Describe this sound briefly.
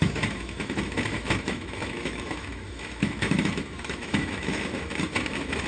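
Aerial fireworks shells bursting overhead.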